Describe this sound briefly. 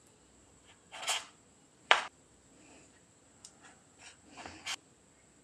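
Kitchen knife cutting the crusts off slices of sandwich bread on a wooden chopping board: about six short, sharp crunching strokes.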